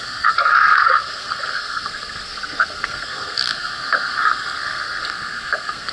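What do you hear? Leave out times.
Pink river dolphin sounds recorded underwater: scattered clicks over a steady rushing background.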